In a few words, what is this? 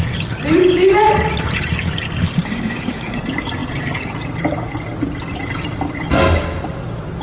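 liquid pouring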